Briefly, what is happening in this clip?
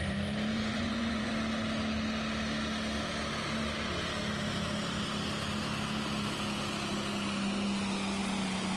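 Diesel engine of an International Light Pro pulling tractor running steadily.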